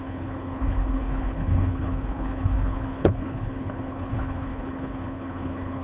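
Steady background hum with a constant low drone and hiss, broken by two sharp clicks: one right at the start and one about three seconds in.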